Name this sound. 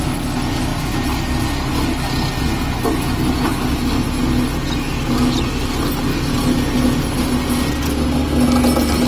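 construction machine engine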